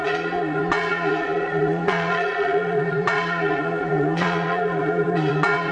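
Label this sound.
church bell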